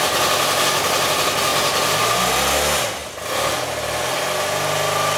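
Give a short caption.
Motorcycle engine cranked on its starter with the choke on, powered by a jump-starter pack because the bike's own battery is dead.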